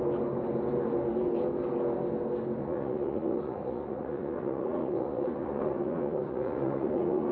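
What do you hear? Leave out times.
NASCAR Craftsman Truck Series race trucks' V8 engines running at speed. The engine note holds steady with small rises and dips.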